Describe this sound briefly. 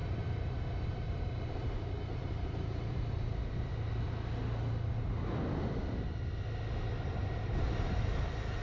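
Motorcycle engine running steadily while riding.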